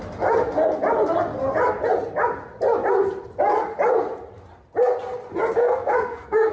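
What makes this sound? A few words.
dog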